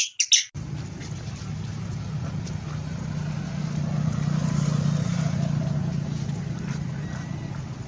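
A baby macaque screaming in rapid, high-pitched cries, three more cries that cut off under a second in. Then a steady low rumble that swells and fades around the middle.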